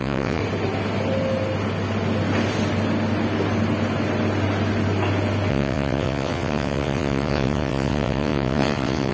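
Steady low drone of sugar mill cane-unloading machinery as an overhead crane's grab lifts a bundle of sugarcane, with a short knock near the end.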